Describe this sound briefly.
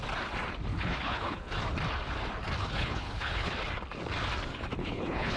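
Wind rushing over the microphone of a camera worn by a downhill skier, mixed with skis scraping over the snow.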